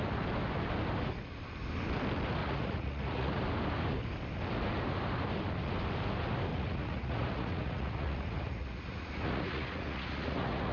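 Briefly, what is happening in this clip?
Loud wind rush buffeting the microphone of a motorcycle riding at about 45 mph, with the bike's engine and tyre noise mixed in underneath, easing briefly a few times.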